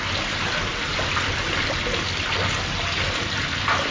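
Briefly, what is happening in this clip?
Small waterfall splashing steadily into a koi pond.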